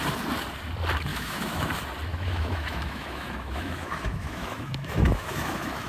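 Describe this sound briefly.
Wind buffeting the microphone over sea water rushing and splashing past a moving boat, with the boat's motor running low underneath.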